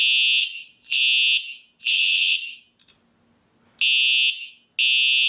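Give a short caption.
Simplex TrueAlert fire alarm horn sounding the temporal-three evacuation pattern.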